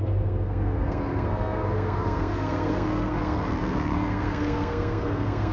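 NASCAR-style stock car's V8 engine running at speed on the speedway oval, a loud continuous engine drone that swells a little around the middle.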